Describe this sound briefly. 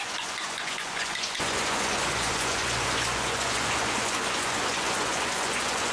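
Steady rain falling in an even hiss.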